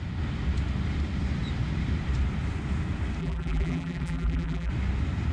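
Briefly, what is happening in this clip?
Fokker 50's twin turboprop engines heard from inside the cabin as the aircraft rolls after landing.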